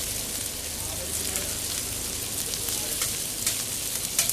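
Chopped onion and tomato sizzling on a large, hot, flat street-food griddle (tawa): a steady hiss with a few sharp spitting pops in the second half.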